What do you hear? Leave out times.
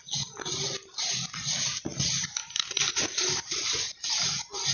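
Small foam paint roller rolled back and forth over a kitchen countertop, laying on a coat of pink paint.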